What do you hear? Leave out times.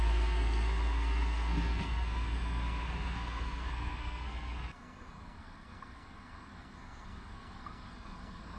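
Diesel engine of a yellow railway track-maintenance vehicle running, with a whine that climbs in pitch as it gathers speed and a few sharp clicks.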